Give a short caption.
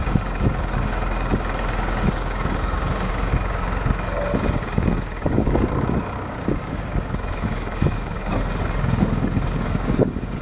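Case 680CK backhoe's four-cylinder diesel engine running steadily, with frequent irregular knocks and clanks.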